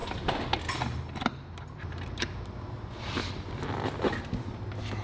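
Scattered small metallic clicks and light clatter as a Harley Sportster's seat and chrome sissy bar are handled and worked loose, over a low steady hum.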